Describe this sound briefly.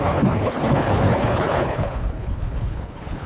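Wind buffeting the microphone and water rushing along the hull of a sailboat under sail, with no engine running.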